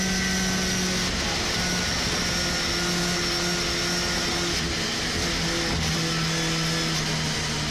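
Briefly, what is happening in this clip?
Racing pickup truck's engine heard from inside the cockpit at race speed.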